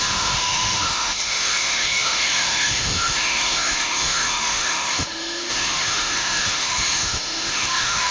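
DeWalt angle grinder running steadily with its abrasive disc grinding the steel of a bolo blade, its motor whine held over the rasp of the grinding. The sound dips briefly twice, near the middle and later on.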